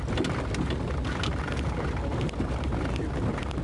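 Inside the cabin of a Ford Taurus driving through the woods: a steady low rumble of engine and road noise, with a few faint clicks and rattles.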